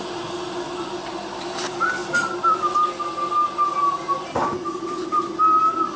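A single high whistling tone held for about four seconds, slightly wavering and slowly falling, then dropping in pitch at its end, over a steady low hum.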